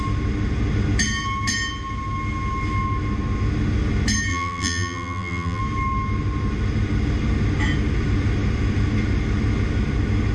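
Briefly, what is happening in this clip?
Loud, steady hum of ship's engine-room machinery, carrying through the inside of a large marine engine.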